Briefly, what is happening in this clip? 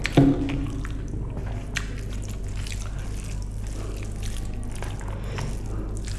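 Close-miked eating sounds: chewing and wet mouth clicks as vegetable biryani is eaten by hand, with fingers squishing through the rice on the plate.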